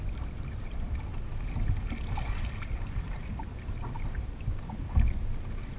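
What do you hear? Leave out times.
Water gurgling and splashing along the hull of a Hobie Adventure Island trimaran kayak moving slowly through calm water, over a steady low rumble with scattered small knocks.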